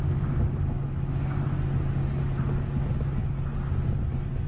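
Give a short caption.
Tokyo Monorail train running at speed through a tunnel, heard from inside the car: a steady, loud rumble from its rubber-tyred bogies on the concrete guideway beam, with a constant low hum.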